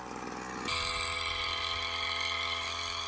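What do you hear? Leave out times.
Small engine of a backpack power sprayer running steadily.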